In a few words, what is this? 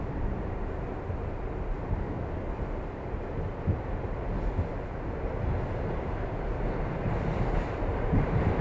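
subway train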